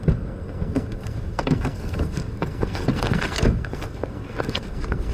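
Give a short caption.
Irregular knocks and clicks of footsteps and handling at a parked car.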